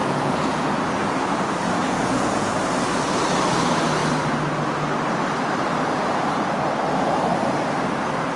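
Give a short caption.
Steady road traffic noise.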